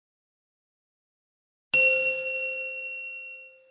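A single bell-like ding, struck about two seconds in and ringing out, fading away over the next two seconds.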